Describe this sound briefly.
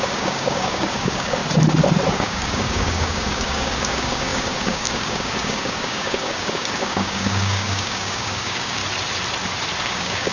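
Steady patter of rain, with small clicks and taps as pebbles are set into moss and soil with metal tweezers.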